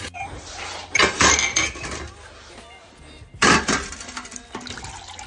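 Ceramic mugs clattering against a steel tray, two loud knocks about two seconds apart. After them, tea runs from a tea urn's tap into a mug.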